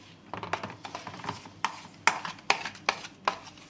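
A spoon stirring and scraping half-frozen, thickening ice cream mix in a plastic container. It gives a soft scraping, then sharp clicks of the spoon against the container, about every 0.4 s in the second half.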